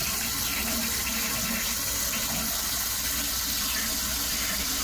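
Toilet flushing: the tank's water rushing steadily down through the flush valve as the tank empties. The tank's flapper is broken.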